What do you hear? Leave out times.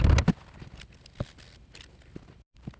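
Metal parts of a Taig mini lathe being handled on the bench: the aluminium tool post and tailstock are lifted, set down and fitted, giving a string of small clicks and clunks.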